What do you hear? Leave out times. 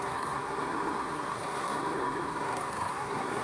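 Electric fish-waste grinder with a 1 hp single-phase motor running steadily while it grinds fish waste, with scattered sharp clicks over the hum.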